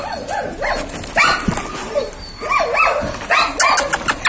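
Dog barking, a few short barks, followed near the end by a quick run of sharp clicks.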